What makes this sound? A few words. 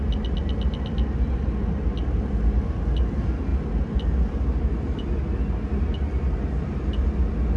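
leak detector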